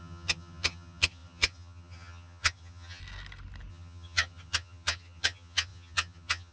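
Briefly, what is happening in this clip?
Cooked lobster shell cracking as it is broken apart by hand.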